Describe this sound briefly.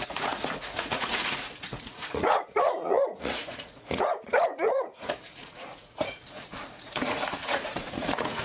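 Two dogs tearing and chewing a cardboard box, with steady ripping and rustling of cardboard.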